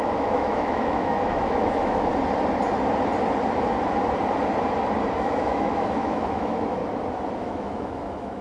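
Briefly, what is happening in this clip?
Elevated rail-transit train passing on a concrete viaduct.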